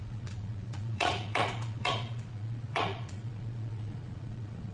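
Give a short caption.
Sharp clicks, seven in uneven succession, as a jump wire is tapped again and again to energize a carbureted outboard's choke solenoid. The plunger is sluggish and takes several taps before it pulls the choke closed.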